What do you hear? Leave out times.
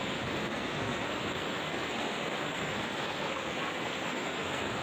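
Steady rush of fast-flowing water, churned up around a wading elephant.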